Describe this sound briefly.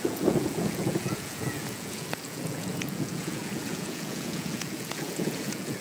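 Heavy rain with muddy floodwater rushing through a street: a steady, dense rushing noise.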